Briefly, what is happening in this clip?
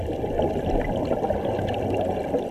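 Muffled underwater noise through a camera housing.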